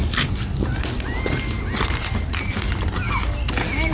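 Footsteps on a dirt path, irregular soft crunches and knocks, with a few short bird chirps and a low steady rumble underneath.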